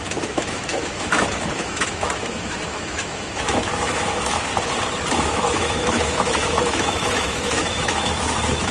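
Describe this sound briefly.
Small hand-cranked cassava slicer being turned, its blade steadily clattering as it chops fresh cassava roots into chips.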